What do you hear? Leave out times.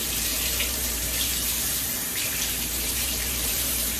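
Kitchen faucet running into a stainless steel sink as a fish is rinsed under the stream by hand.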